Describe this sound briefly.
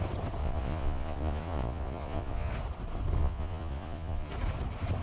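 Kia Seltos driving at highway speed: a steady low rumble of road and wind noise.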